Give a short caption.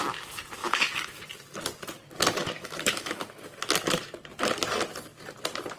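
A soft fabric zippered pouch being handled and zipped shut: rustling of the fabric and short, irregular rasps of the zipper.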